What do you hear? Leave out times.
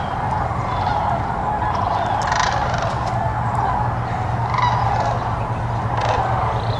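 A flock of sandhill cranes calling in flight, many rolling calls overlapping in a continuous chorus that sounds almost Jurassic.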